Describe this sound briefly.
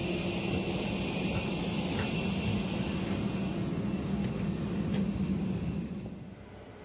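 Jet airliner noise: a steady loud rumble with high, even whining tones.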